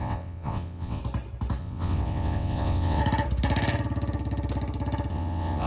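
Royal Enfield Bullet motorcycle's single-cylinder engine running while the bike stands still, its exhaust beating in rapid pulses. The beat is uneven for the first couple of seconds, then settles into a steady, louder run.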